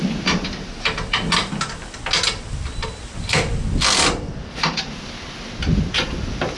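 Metal clicks and knocks from hands working the mounting bolts of a truck bench seat, then near the end a cordless electric ratchet runs for just under a second.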